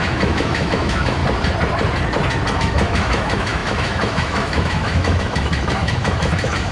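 Roller coaster car being hauled up the chain lift hill: a steady mechanical clatter with rapid, even clicking.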